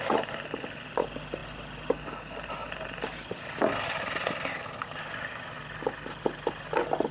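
Irregular light knocks and taps, about a dozen of them, the loudest a few near the start, one about three and a half seconds in and one near the end, over a faint steady hiss.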